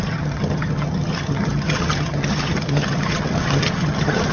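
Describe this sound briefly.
Lectric XPeak electric fat-tire bike riding on a dirt trail: tyre rumble with wind buffeting the microphone, growing louder as the speed builds.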